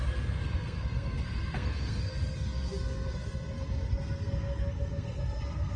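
Twin 80 mm electric ducted fans of a Freewing MiG-29 Fulcrum RC jet whining in flight overhead: a steady whine of several stacked tones over a low rumble.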